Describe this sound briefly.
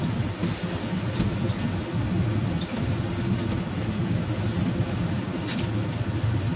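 Napa cabbage cooking in a stainless steel wok over a gas flame, over a steady low rumble.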